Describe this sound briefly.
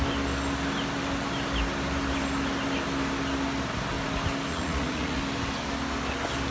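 Steady outdoor background noise with a constant low hum, and a few faint short chirps scattered through it.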